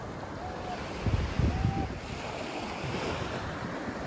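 Wind rushing and buffeting the microphone in gusts, with a stronger low rumble about one and a half seconds in.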